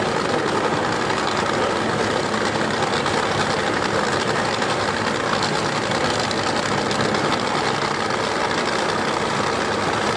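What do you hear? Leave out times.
Nitro-burning, supercharged drag-racing V8 engines idling on the starting line: a loud, steady rumble with no revs or launches.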